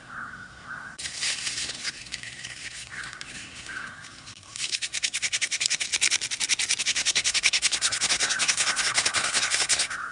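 Fast, continuous scraping of a striker along a magnesium fire-starter rod, trying to throw sparks into a wood stove without it catching. It runs strongly from about halfway through, after a shorter burst of scraping early on. A crow caws several times in the background.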